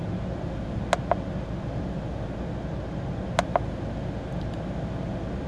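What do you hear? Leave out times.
VW Fox engine idling steadily, heard from inside the cabin.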